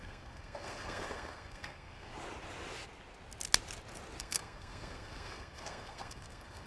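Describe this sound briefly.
Dry twigs rustling and clattering as they are handled and fed into a small steel folding wood stove (Uniflame Nature Stove).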